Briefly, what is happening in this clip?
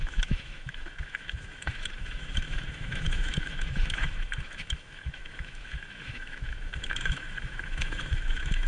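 Mountain bike riding fast down a loose gravel trail: tyres crunching and rumbling over stones, with frequent knocks and rattles from the bike over bumps.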